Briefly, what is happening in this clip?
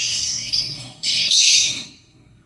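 Lovebirds chirping.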